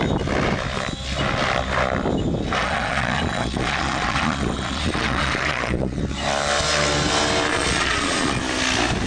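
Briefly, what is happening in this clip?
Electric 700-size RC helicopter (Assault 700 DFC) in flight: the motor whine and main-rotor whoosh rise and fall in pitch as it manoeuvres and descends.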